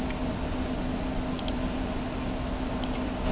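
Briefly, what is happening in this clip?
Scattered sharp clicks of a computer mouse and keyboard, several coming in quick pairs, over a steady low hum.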